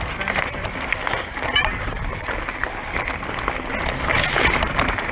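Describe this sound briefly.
Mountain bike moving over a rocky trail: a steady low rumble with scattered clicks and knocks from stones and the bike.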